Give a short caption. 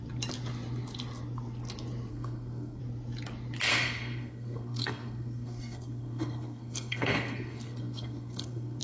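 Close-up chewing and wet mouth sounds of someone eating pasta, with short smacks and sharp clicks scattered throughout.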